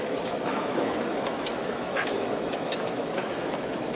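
Mess-hall din of many people murmuring, with scattered sharp clinks of metal spoons against metal trays and cups.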